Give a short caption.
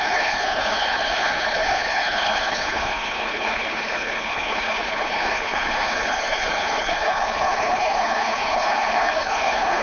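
Handheld hair dryer running continuously with a steady whoosh and a faint hum, blowing air across wet acrylic pour paint on a canvas.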